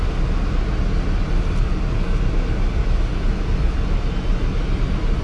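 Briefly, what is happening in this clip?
Steady low rumble inside the cabin of a stationary Ford SUV with its engine idling.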